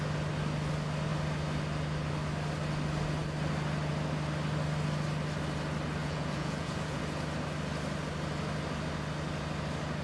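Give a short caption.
A stationary locomotive running with a steady low hum.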